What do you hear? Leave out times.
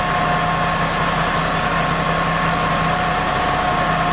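Cummins NTC 14-litre turbo-diesel in a dump truck running steadily.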